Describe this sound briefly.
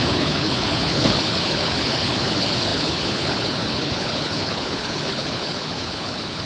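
Heavy storm surf breaking against a rocky seawall.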